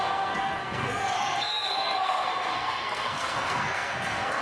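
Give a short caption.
Basketball game in a gym: a ball bouncing on the hardwood floor amid continuous shouting and calling from players and spectators, echoing in the large hall.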